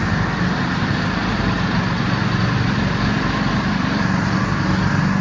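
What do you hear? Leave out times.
Amphibious car's engine running steadily under way, heard from on board.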